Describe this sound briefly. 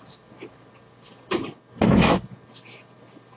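Handling noises from someone rummaging for a magnetic card holder.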